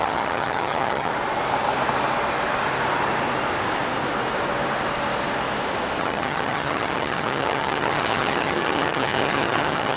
MSP Airport Terminal 1 Ramp - Minneapolis/St Paul International Airport Runway 30L Operations
Landings and takeoffs from Runway 30L at Minneapolis/St Paul International Airport recorded from the top of Terminal 1 Parking ramp. The sounds of the airport ramp and the passenger vehicle traffic exiting the terminal can also be heard.
Hennepin County, Minnesota, United States, 2 February 2022